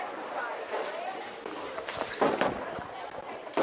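A Storm Nova bowling ball being thrown: a few short knocks of the approach, then a cluster of heavier thuds about two and a half seconds in as the ball is released onto the wooden lane and starts rolling. Bowling-alley room noise with faint voices runs underneath.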